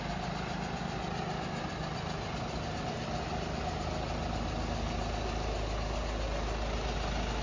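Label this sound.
truck engine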